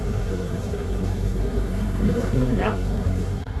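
A cluster of honey bees buzzing at close range: a steady hum, with single bees' pitch rising and falling as they fly past. The sound cuts out briefly near the end.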